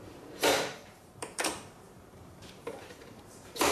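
Plastic clatters and clicks of a capsule coffee machine being handled and loaded for a coffee: a short clatter about half a second in, another near the middle of the second second, small clicks after, and a louder clatter just before the end.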